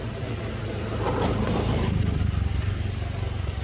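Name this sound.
motorbike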